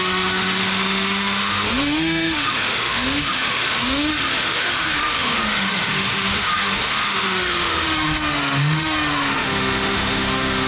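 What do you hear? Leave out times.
Air-cooled engine of a vintage race snowmobile, propped up on stands, running steadily and being blipped.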